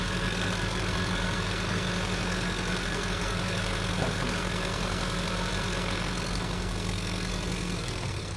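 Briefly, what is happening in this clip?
Tow truck engine running steadily while its crane holds and lowers a car.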